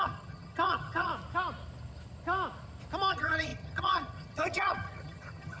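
A man's voice calling out short one- or two-word commands to a dog again and again, roughly once or twice a second, with brief gaps between calls.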